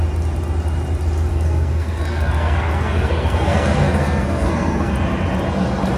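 Steady low rumble of outdoor night ambience, with a rushing hiss that swells up about two seconds in and fades again near the end.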